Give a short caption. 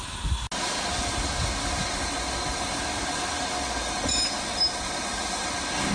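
LNER Thompson Class B1 steam locomotive No. 1264 pulling away.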